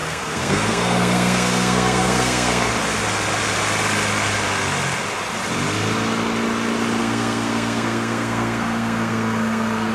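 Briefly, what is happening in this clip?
Honda 8 hp four-stroke outboard motor driving a small fishing boat under way, a steady engine drone whose pitch rises and falls several times.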